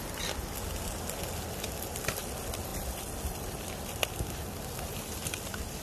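Trout sizzling on a small charcoal grill, a steady hiss with scattered sharp pops and crackles from the hot coals, over a low rumble.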